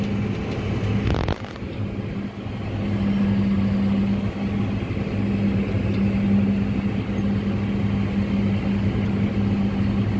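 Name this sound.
tractor engine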